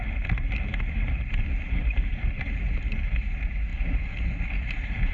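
Dog sled runners hissing steadily over packed snow while the huskies pull, with a low rumble of wind on the microphone and scattered small knocks and clicks from the sled.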